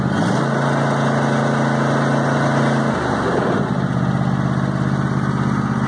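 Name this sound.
lawn tractor engine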